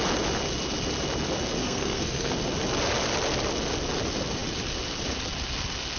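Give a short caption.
Loud, steady wind buffeting on a motorcycle-mounted camera's microphone at cruising speed, mixed with the sport bike's engine and road rumble.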